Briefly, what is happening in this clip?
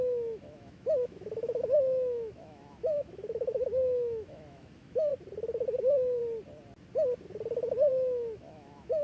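Male Barbary (ringneck) dove cooing over and over.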